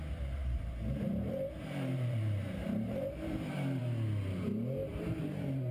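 Car engine revved up and down again and again, its pitch climbing and falling several times.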